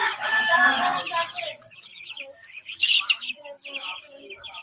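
A brood of young chicks peeping in a steady chatter of short, high cheeps. There are louder, lower clucking calls in the first two seconds.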